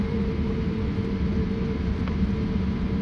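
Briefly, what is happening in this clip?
Cabin noise inside a jet airliner taxiing on its engines.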